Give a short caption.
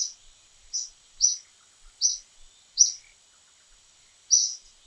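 Bird chirping.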